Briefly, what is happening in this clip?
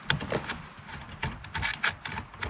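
Irregular small clicks and rattles of plastic connectors and cable looms handled at the back of an Android car head unit, as a GPS antenna cable is pushed into its socket.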